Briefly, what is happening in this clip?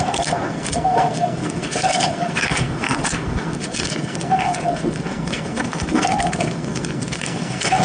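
A wooden spatula scraping and tapping against an aluminium frying pan in irregular clicks while it stirs sugar melting into caramel. Behind it, a bird calls faintly with short repeated calls.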